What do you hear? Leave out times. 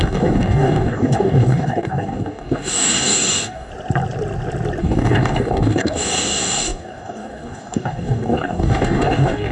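Scuba regulator breathing underwater.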